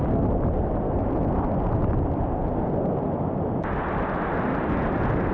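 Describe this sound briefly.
Whitewater rapids rushing around a kayak, heard up close from a camera on the boat.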